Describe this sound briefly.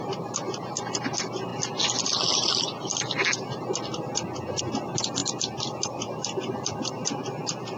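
An 18th-century London silver fusee pocket watch with a verge escapement running, ticking rapidly and evenly.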